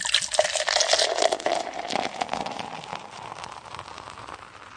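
Beer being poured into a glass and fizzing, a crackling foamy pour whose tone rises slightly as the glass fills, then fading away.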